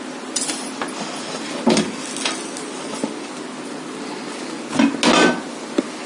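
An aluminium pressure-cooker lid being handled and lifted off a pot. It gives a few light metal clinks and a knock, then a louder metal clatter about four and a half seconds in as the lid comes off.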